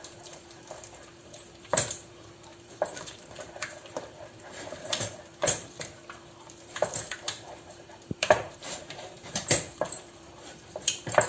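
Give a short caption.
Wooden spoon stirring thick béchamel in a stainless steel pot: wet squelches and splats, with knocks of the spoon against the pot.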